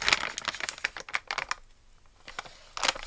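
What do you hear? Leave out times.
Sheets of aged, stiff collage paper being handled, lifted and turned over: rustling and crinkling in irregular stretches with a few short lulls.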